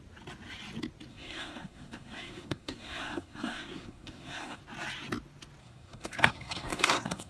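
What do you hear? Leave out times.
Paper and card being handled.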